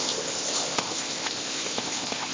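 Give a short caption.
Water pouring and trickling into a marine aquarium sump, over the steady low hum of the running return pump.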